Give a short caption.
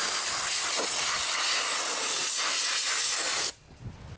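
Compressed-air blow gun hissing steadily as it blows water off a tractor's hydraulic valve block.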